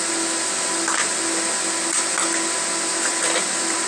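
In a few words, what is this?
cat toy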